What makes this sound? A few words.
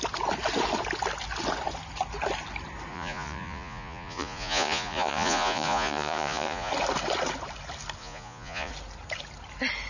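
dog splashing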